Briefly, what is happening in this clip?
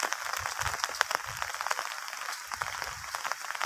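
A dense, continuous crackling chorus of frogs.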